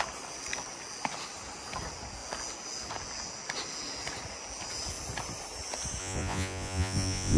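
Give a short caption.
Footsteps crunching on a dry dirt and gravel trail, over a steady high-pitched drone of cicadas.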